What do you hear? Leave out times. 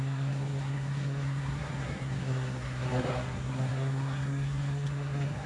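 Precision Husky Progrind 5100 tub grinder running under load, its CAT 3412E diesel engine holding a steady low drone while the mill grinds brush and logs. A few short knocks and crunches break through as wood is fed in.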